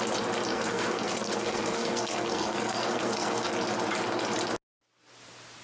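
Thick tamarind and garlic gravy sizzling in the oil risen to its surface in a pot, a steady crackle that cuts off abruptly about four and a half seconds in, leaving near silence.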